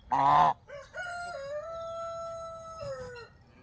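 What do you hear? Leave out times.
A rooster crowing.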